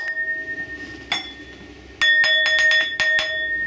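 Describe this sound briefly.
White brass pestle striking and grinding inside a white brass mortar, the bowl ringing with a clear bell-like tone after each hit. A few single strikes come first.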